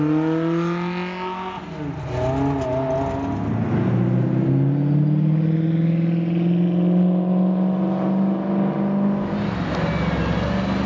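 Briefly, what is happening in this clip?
Several sports cars accelerating hard past one after another, including a Mercedes-Benz SLR McLaren Roadster; each engine note climbs in pitch and drops back at the gear changes.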